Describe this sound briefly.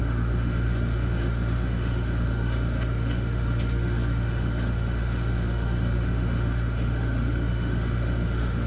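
Steady low hum with a few faint, scattered clicks.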